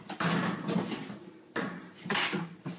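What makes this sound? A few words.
closet clatter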